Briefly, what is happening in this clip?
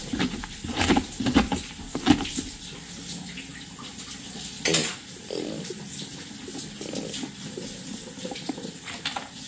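Water running from a tap with splashing, mixed with scattered clicks and knocks.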